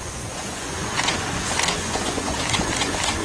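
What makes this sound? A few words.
camera shutter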